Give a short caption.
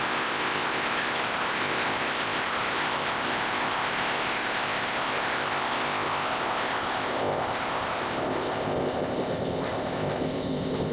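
Heavy wind rush over the microphone of an open track car at speed, with the R300's engine note faint underneath.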